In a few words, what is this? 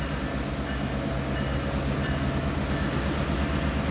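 diesel locomotive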